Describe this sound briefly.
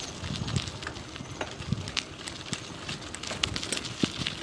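Bicycle riding on a wet asphalt road: a steady hiss of tyres with many small irregular crackles and clicks.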